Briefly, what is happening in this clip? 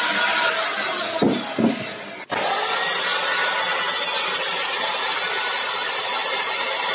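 Corded electric drill in a homemade wooden drill-press stand, running and boring into plywood with a hole saw; its motor whine wavers as the cutter loads up in the wood.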